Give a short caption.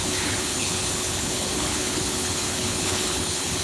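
Steady running noise of a PVC ceiling-panel extrusion line.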